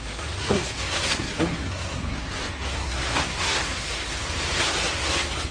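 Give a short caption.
Clear plastic bag and foam packing being handled.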